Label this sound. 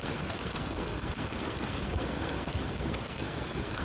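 budgie pecking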